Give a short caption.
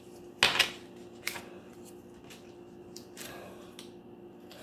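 Glue stick dabbing on a paper plate and small paper squares handled and pressed down, with soft scattered rustles and taps.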